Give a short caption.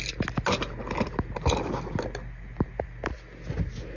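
Die-cast Tomica model car handled and set down on top of its cardboard box: a quick run of small clicks and taps.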